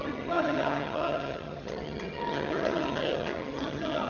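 Several voices calling and talking, fairly faint, as in a crowded sports hall, with a few light knocks in between.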